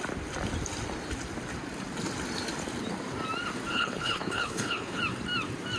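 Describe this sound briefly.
Sea water lapping and splashing against harbour rocks, a steady wash with occasional louder splashes.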